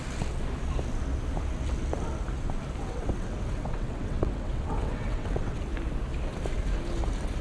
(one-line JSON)
{"title": "cologne, mediapark, gang zwischen gebäuden", "date": "2008-09-19 19:03:00", "description": "gang auf steinboden zwischen halligen steinverkleideten höheren neubauten\nsoundmap nrw:\nprojekt :resonanzen - social ambiences/ listen to the people - in & outdoor nearfield recordings", "latitude": "50.95", "longitude": "6.95", "altitude": "52", "timezone": "Europe/Berlin"}